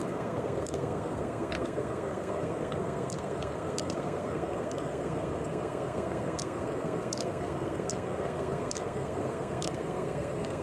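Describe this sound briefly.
Wet squishing of clam flesh and light clicks of pearl beads as fingers pick them out of a giant clam, over a steady rush of flowing water.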